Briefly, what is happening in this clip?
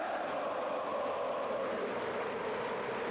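A large crowd of football supporters chanting and singing together in a stadium stand: a dense, steady wall of massed voices.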